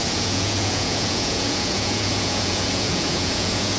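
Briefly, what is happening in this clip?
Steady rushing noise of a running cucumber-jar processing line, with conveyors carrying glass jars through a tunnel pasteurizer.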